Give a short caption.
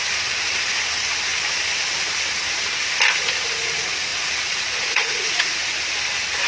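Chicken and rice sizzling steadily on a round grill pan over a portable gas stove as they are stir-fried.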